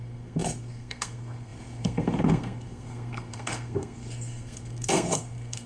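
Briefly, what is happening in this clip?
Plastic squeeze bottles of mustard squeezed upside down into a plastic tub: irregular sputtering clicks and squirts with plastic handling noise, over a steady low hum.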